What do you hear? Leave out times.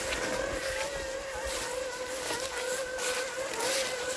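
LandXcape LX790 robotic lawn mower running through tall wet weeds, its electric motors giving a quiet, steady whine that wavers in pitch as the load changes, with scattered light ticks.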